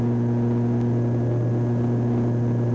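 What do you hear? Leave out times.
Model airplane's motor and propeller running in flight, heard up close from a camera on the wing as a loud, steady drone.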